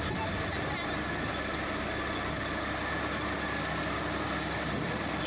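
Truck-mounted borewell drilling rig running steadily, with compressed air blasting water and rock cuttings out of the borehole around the drill pipe. The noise cuts off abruptly shortly before the end.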